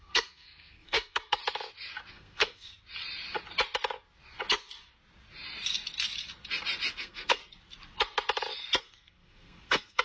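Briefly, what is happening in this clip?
Sharp wooden clacks and knocks from a wooden whack-a-mole cat toy, as its wooden plungers are worked and a cat paws and slaps at the holes. The knocks come irregularly, often in quick clusters, many times over.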